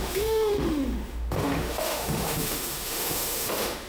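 Cardboard scraping and rustling as a cordless grass trimmer's aluminium shaft and motor unit are lifted out of their shipping box, with a brief squeak near the start and a few knocks.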